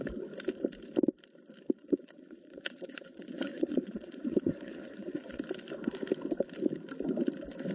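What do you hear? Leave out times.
Water gurgling and sloshing, with many short clicks and pops throughout.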